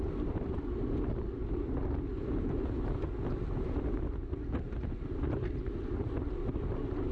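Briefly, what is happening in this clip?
Wind buffeting the camera's microphone as a racing bike rides at speed, a loud steady rumble with no let-up.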